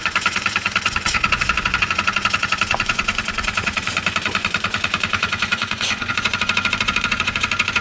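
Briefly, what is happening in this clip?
REGNER Micro-line model steam engine, a small brass engine with flywheel fed by a vertical boiler, running fast with a rapid, even beat of steam exhaust.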